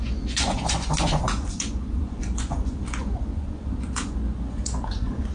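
Irregular light clicks and taps, a cluster of them about half a second in and a few more scattered after: a small Chihuahua's claws on a laminate floor as it shifts about.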